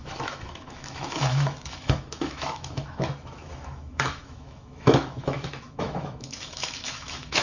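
Handling noise from a box of hockey card packs being opened: irregular rustling of cardboard and pack wrappers, with short crackles and taps as packs are set on a glass counter. Near the end a pack wrapper is torn open.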